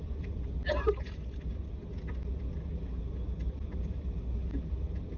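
Steady low rumble, with a short vocal cry about half a second in.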